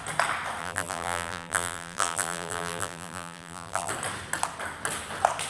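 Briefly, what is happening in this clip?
Table tennis rally.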